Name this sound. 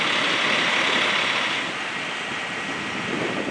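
fire engine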